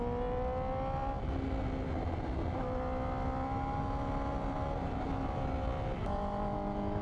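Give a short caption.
Honda CBR1000RR-R Fireblade SP's inline-four, fitted with an SC Project exhaust and cat delete, heard from onboard under way. The engine note climbs with the throttle and drops back at each gear change, several times, over a steady rush of wind.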